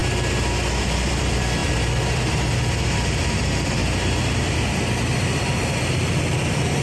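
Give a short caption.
Large generator running steadily with a loud, unchanging low hum.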